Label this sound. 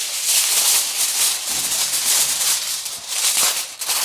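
aluminium foil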